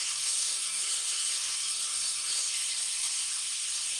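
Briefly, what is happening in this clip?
K'nex motor and plastic gears whirring steadily as the chair swing ride spins.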